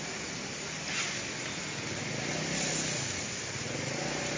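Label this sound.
street traffic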